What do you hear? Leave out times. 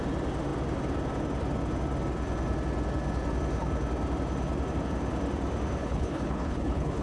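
Helicopter in flight heard from inside its cabin: the engine and rotor noise drones steadily.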